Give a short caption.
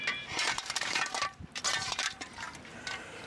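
A large crab being broken apart and cleaned by hand in an aluminium basin: irregular cracking and crunching of shell, with clinks and scrapes of shell against the metal bowl.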